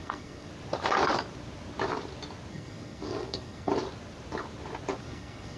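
Cardboard jigsaw puzzle pieces being handled: faint, irregular clicks and rustles, with a louder rustle about half a second in.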